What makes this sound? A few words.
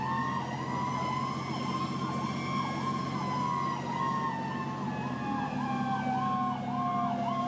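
fire engine siren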